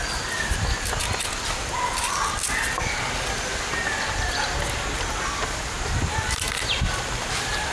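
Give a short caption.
Birds chirping in the background, with a few sharp clicks of a knife against a wooden board as garlic is cut.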